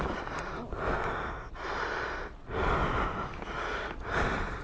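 A person breathing hard and fast close to the microphone: a run of heavy, noisy breaths, about one a second.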